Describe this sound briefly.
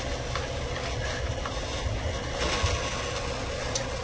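The robot's motors and mechanisms running as it moves its face and body, with a steady low hum and a handful of sharp mechanical clicks at irregular intervals.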